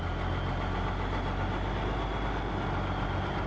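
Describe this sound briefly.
ERF EC14 lorry's diesel engine running at low revs as it slowly hauls a heavy loaded trailer.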